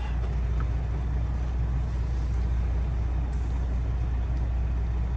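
Freightliner Classic XL semi truck's diesel engine running steadily at low speed, a deep drone heard from inside the cab.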